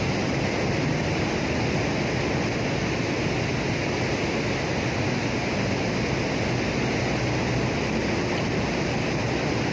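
Fast-flowing water rushing through a sluice gate channel: a steady, even rush with no breaks.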